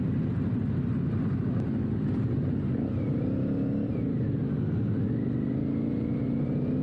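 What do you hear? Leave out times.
Motorcycle engine running on the move, a steady, loud drone.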